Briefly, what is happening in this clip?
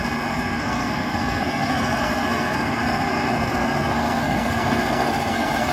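T-150K tractor's YaMZ V-type diesel running steadily under load while pulling a cultivator, growing louder as it comes near.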